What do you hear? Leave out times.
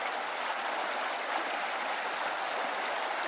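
Steady rush of a flowing mountain stream: an even hiss of running water that does not change.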